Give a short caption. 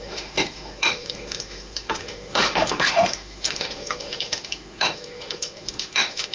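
A metal spoon stirring a thick, sticky cornstarch-and-PVA-glue mass in a glass bowl, with irregular clinks and scrapes of the spoon against the glass. The mass is already setting after heating.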